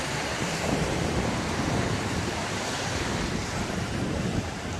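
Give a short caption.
Battery-electric city bus passing close on a wet, slushy street.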